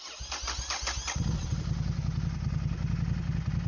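Honda CRF250L single-cylinder motorcycle engine turning over with an irregular clatter, then catching about one and a half seconds in and running with a steady, rapid low beat. The sound cuts off abruptly at the end.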